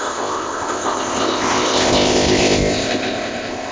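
Traxxas TRX-4 RC crawler driving past close by on loose dirt: the electric motor and geared drivetrain run with the tyres on the soil. It grows louder to a peak a little after halfway, then fades.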